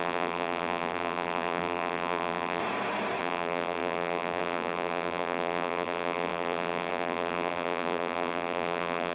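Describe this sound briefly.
Steady noise inside a fighter jet's cockpit in flight: engine and rushing airflow as an even, unbroken wash with a faint steady hum.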